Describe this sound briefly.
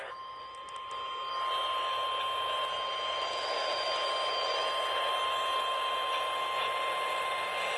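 NOAA Weather Radio receiver sounding the National Weather Service 1050 Hz warning alarm tone.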